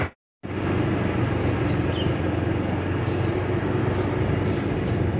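Steady engine hum and road noise from a moving vehicle. The sound drops out completely for a moment just after the start.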